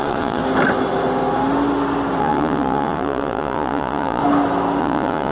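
Excavator running at work: a steady engine drone with a hydraulic whine that rises and falls a little as the machine moves. There is a brief knock about half a second in.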